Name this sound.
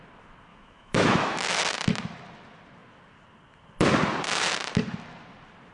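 firework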